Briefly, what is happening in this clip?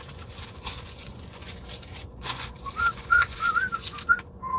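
Rustling and small clicks of things being handled.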